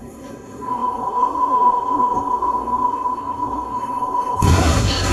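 Steady 1 kHz sine test tone played through an Ampex ASR 100 stereo receiver under test after repair. It starts about a second in and holds one pitch, then stops near the end as a louder, fuller sound takes over.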